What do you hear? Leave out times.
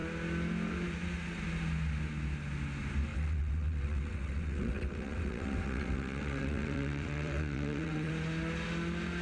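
A front-wheel-drive Honda race car's engine heard from on board under racing load.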